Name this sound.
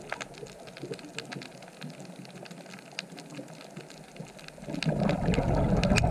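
scuba bubbles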